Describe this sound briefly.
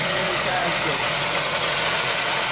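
Milwaukee M12 cordless jigsaw cutting across a pine 2x4, its blade running at a steady buzz through the wood.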